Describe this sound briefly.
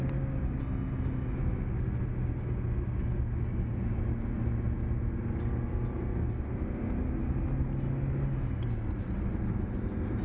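Ferrari 308 GTB's 2.9-litre V8 pulling the car along at fairly steady revs, under a continuous low rush of road and wind noise.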